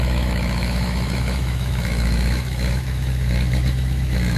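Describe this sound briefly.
Heavy construction vehicle's diesel engine running steadily, with a deep hum.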